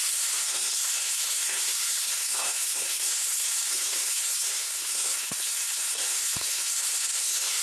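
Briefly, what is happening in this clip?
Snow peas sizzling in hot oil in a wok with fried shiitake mushrooms. The sizzle starts as they go in and carries on steadily while a metal spatula stirs, scraping and knocking against the wok now and then.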